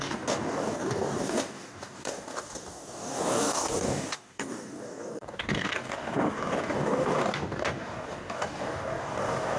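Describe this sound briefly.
Skateboard wheels rolling over concrete and pavement, with sharp clacks of the board hitting the ground, across several cut-together clips.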